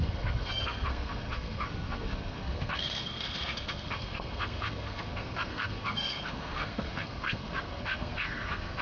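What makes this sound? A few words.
dog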